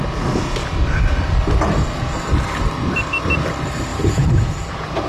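Small boat rocking at sea: low rumble with water slapping against the hull in irregular low thumps. Three short high beeps about three and a half seconds in.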